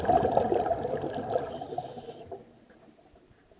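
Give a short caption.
Scuba regulator exhaust bubbles gurgling underwater as divers breathe out.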